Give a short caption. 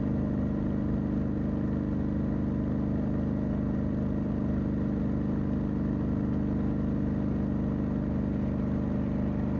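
Triumph Scrambler motorcycle engine running at a steady cruise, heard from the rider's seat: an even engine drone that holds one pitch, with no gear changes or revving.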